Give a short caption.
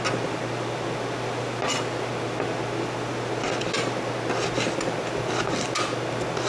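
Dishes, pots and metal utensils clinking and knocking now and then as kitchen work goes on.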